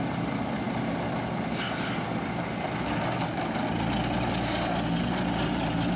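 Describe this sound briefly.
Hino ten-wheel dump truck's diesel engine held at raised revs with a steady pitch while the hydraulic hoist tips the loaded bed.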